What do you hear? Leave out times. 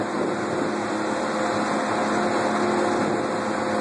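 Monk 36 trawler's inboard diesel engine running at low speed as the boat motors out of its slip, a steady hum whose pitch shifts slightly now and then.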